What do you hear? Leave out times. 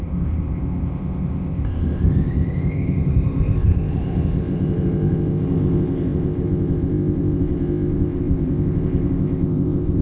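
Airbus A320's CFM56 turbofan engines heard from the cabin spooling up to takeoff thrust.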